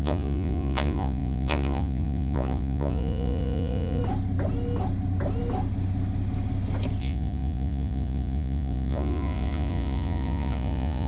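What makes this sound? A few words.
tow truck wheel lift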